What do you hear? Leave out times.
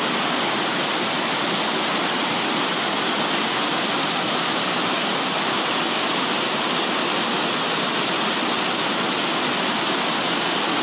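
Small waterfall pouring into a rock pool: a steady, unbroken rush of falling water.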